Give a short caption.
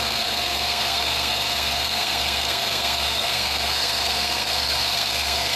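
Film projector running steadily: a continuous motor whir with a low, evenly pulsing hum underneath.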